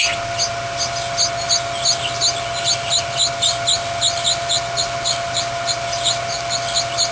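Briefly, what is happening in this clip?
Nestling songbirds begging for food at the nest: a fast, continuous stream of short, high, thin cheeps that comes in runs with brief lulls.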